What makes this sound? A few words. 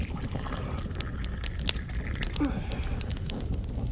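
pouring water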